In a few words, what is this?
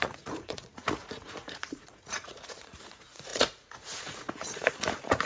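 packaging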